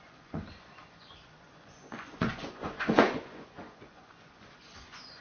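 Dogs and puppies playing on a wooden floor: scattered knocks and scuffles, the loudest cluster of sharp sounds about two and a half seconds in, with a few faint high chirps between them.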